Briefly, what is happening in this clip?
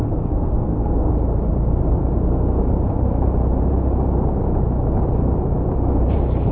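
Steady rumble of a motorcycle ride at speed: the engine running evenly under a dense wash of wind noise.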